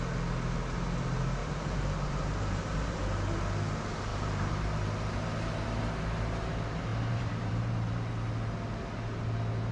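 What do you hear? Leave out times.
New Holland tractor's diesel engine running steadily.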